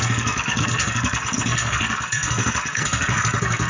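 DuroMax XP7HPE 208cc single-cylinder engine running steadily on propane, fed through a dual-fuel LPG carburetor conversion, just after starting.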